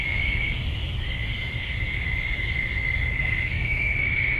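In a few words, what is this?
insects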